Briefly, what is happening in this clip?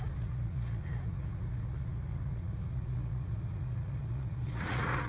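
Steady low hum of a car engine idling, heard from inside the car.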